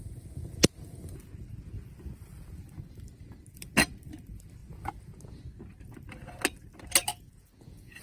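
Metal camp kettle being handled: several sharp metallic clinks and knocks as its lid is taken off, and a short hiss near the end, over the low crackle of a wood fire.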